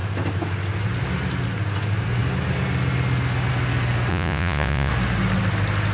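Pickup truck engine idling with a steady low hum.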